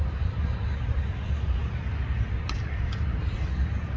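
A low steady rumble throughout, with one sharp crack of a cricket bat striking the ball nearly three seconds in, followed by a fainter click.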